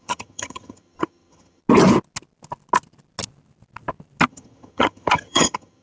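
Scissors snipping leaves into small pieces: irregular short, sharp snips and clicks, with one louder, slightly longer rustling knock about one and a half seconds in.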